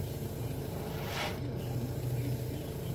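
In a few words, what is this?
airbrush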